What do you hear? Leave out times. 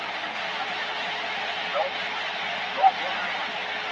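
Static hiss from a Ranger 2995 CB base station receiving AM on channel 17 (27.165 MHz), with faint distant signals and steady whistling tones buried in the noise.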